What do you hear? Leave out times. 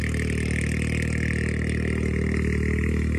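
Twin-turbo 13B rotary engine of a 1993 Mazda RX-7 running just after startup.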